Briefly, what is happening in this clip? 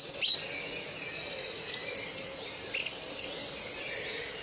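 Wild birds chirping and calling.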